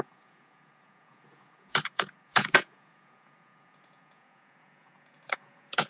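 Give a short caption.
Computer keyboard typing and mouse clicks in short irregular bursts.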